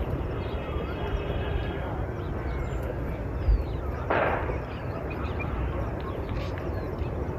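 Birds chirping and whistling in short, scattered calls over a low steady background rumble, with one brief harsh noise about four seconds in.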